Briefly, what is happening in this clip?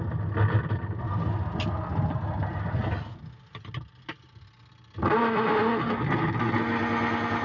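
Godrej washing machine's wash motor and gearbox running, turning the pulsator drive shaft.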